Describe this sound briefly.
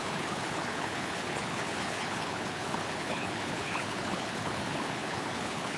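Water rushing steadily down a wooden mill flume, a constant even hiss with no change.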